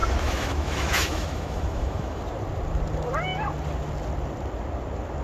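A Maine Coon cat giving three short meows, each rising then falling in pitch: one at the start, one about three seconds in, one near the end. A brief scratchy noise comes about a second in.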